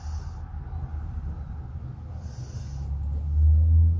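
A person breathing heavily through the nose close to the microphone: a hissing breath about every two and a half seconds over a low rumble of breath on the mic, loudest near the end.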